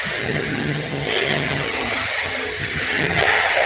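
Small lake waves washing at the shore, with wind gusting on the microphone in uneven low rumbles.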